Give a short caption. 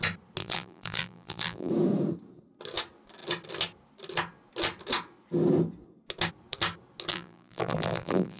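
Small neodymium magnetic balls snapping together with sharp, irregular clicks, often in quick clusters, as blocks and rows of balls are set into place. A few duller, longer rustles come in between.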